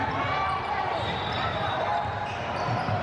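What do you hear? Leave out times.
Basketball game sounds on a hardwood gym court: the ball bouncing, short high sneaker squeaks several times, and indistinct voices of players and spectators throughout.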